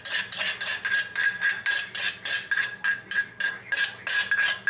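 Metal spoon scraping and clinking against a clay mortar as green papaya salad is scooped out onto a plate: a fast, even run of sharp clinks, about four or five a second, each with the same ringing tone.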